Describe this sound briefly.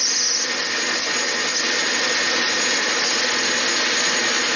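Metal lathe running steadily with its spindle at speed, a cutting tool turning a small brass part held in the three-jaw chuck. The cut leaves a poor finish on the brass.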